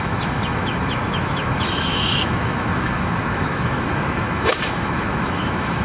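Golf iron striking the ball on a full swing: a single sharp crack about four and a half seconds in, over steady outdoor background noise.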